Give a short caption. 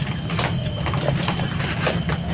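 Needle-nose pliers slowly turning a broken bolt stub out of an aluminium motorcycle crankcase, with faint scattered metal ticks over a low background hum.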